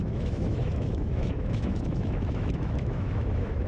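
Off-road motorcycle engine running hard at speed, buried in heavy wind buffeting on the microphone: a loud, steady din.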